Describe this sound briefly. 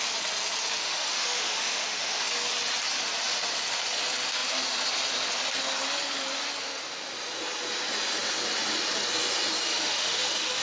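H0-scale model train, a DR class 120 diesel locomotive model hauling long container wagons, running along the layout track: a steady electric-motor whine over wheel-on-rail rumble.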